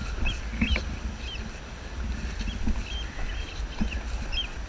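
Footsteps through long grass with low wind rumble on the microphone, while a small bird chirps over and over in short, high notes.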